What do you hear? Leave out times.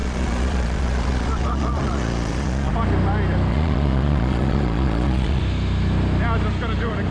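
Argo all-terrain vehicle's engine running under load as it drives through mud, its note shifting in pitch a few times as the throttle changes.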